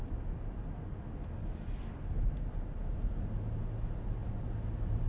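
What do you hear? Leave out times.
Car driving steadily along an asphalt road, a low, even rumble of engine and road noise heard from inside the cabin.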